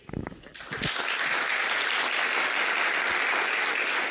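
Audience applauding, starting about a second in and running on steadily.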